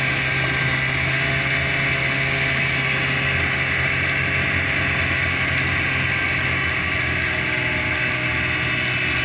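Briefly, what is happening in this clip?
Small vehicle engine droning steadily at travelling speed.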